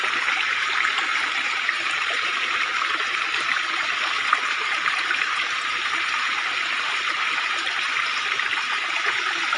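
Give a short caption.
Shallow stream water running and trickling steadily over rocks, heard close up.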